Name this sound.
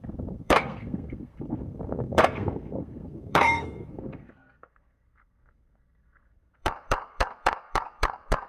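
handgun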